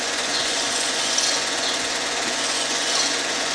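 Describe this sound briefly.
Film projector running, a steady mechanical whirr.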